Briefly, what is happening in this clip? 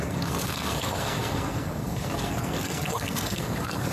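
Small waves lapping against shoreline rocks, with a steady low rumble of wind on the microphone.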